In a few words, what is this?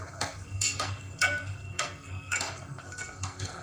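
spoon and pot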